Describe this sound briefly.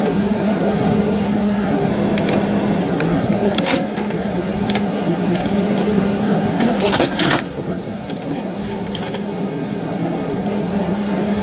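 Steady hum of an idling vehicle.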